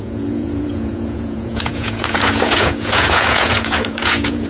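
Paper pages of a spiral-bound notebook being turned and handled: a run of rustling and crinkling starting about two seconds in, loudest around three seconds in. A faint steady hum runs underneath.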